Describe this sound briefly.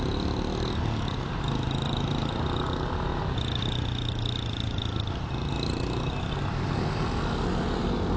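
Honda SH150i scooter's single-cylinder four-stroke engine running as it rides through city traffic, mixed with the sound of surrounding cars: a steady, unbroken rumble.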